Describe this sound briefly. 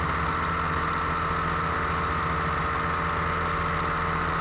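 Blackhawk paramotor's backpack engine and propeller running steadily in flight.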